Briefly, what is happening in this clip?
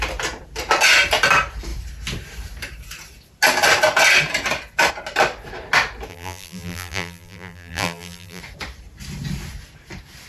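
Plastic Playmobil train track sections clicking and clattering as they are picked up, knocked together and set down, with several louder bursts of clatter when a handful of pieces is gathered up.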